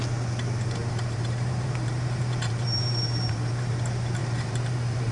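A steady low hum inside the car, with a few light clicks and taps from hands working at the amplifier's mounting bracket and wiring under the seat. A brief high thin whine comes about two and a half seconds in.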